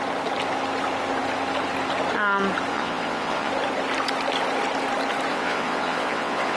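Floodwater from a river over its banks rushing steadily through a street with a strong current. A voice says a single short word about two and a half seconds in.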